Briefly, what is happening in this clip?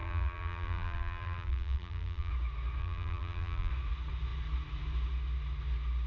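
Ginetta G20 race car engine under load.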